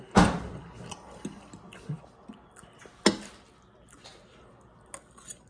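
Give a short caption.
Someone eating spaghetti close to the microphone.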